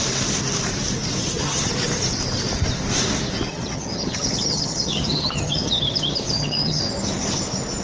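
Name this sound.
birds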